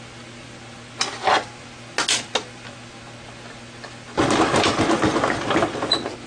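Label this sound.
circular saw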